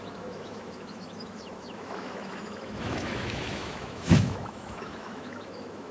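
Rustling of an armful of freshly cut bulrushes being lifted and handled, with one sharp, louder sudden sound about four seconds in, over faint outdoor ambience with small high chirps.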